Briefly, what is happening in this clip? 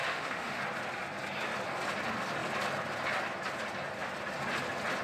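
Arecanut (betel nut) de-husking machine running: a steady mechanical drone with irregular cracking and clattering as nuts are husked.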